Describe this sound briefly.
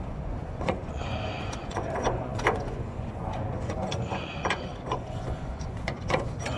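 Metal hand tools clicking and scraping on a GM steering box's adjuster screw and jam nut as an Allen key and wrench are worked. The clicks come irregularly, with two short ratchety runs of rapid clicking.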